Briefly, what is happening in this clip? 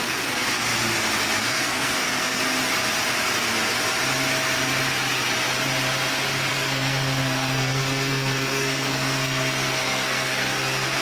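Vax Commercial VCU-03C bagged upright vacuum cleaner running on carpet: a steady motor hum over a wide hiss of rushing air.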